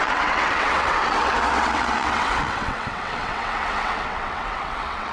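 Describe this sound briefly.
Jet noise from the two engines of a Boeing 767-300ER at takeoff power as it climbs away.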